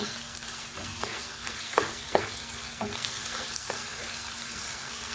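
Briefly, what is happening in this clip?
Diced chicken with onion and green chilli sizzling in oil in a frying pan while a wooden spatula stirs it, scraping and tapping against the pan.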